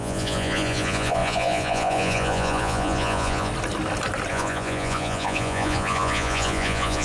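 Water trickling and splashing down the tiers of a small homemade tabletop waterfall fountain made from cut plastic bottles: a steady trickle full of small drips and splashes that stops abruptly near the end.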